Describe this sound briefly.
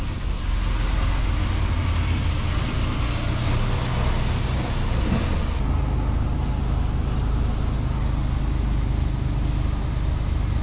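Mercedes-Benz Actros truck's diesel engine running steadily under way at town speed, with road noise heard inside the cab.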